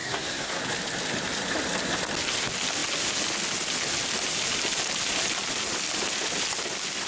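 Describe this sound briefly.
Heavy hail of about one-inch stones pelting down, a dense, steady clatter of countless stones striking the ground and pavement.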